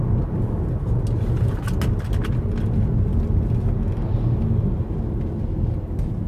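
Steady low rumble of road and engine noise inside the cabin of a 2015 Toyota Camry driving along, with a few light clicks about one and a half to two and a half seconds in.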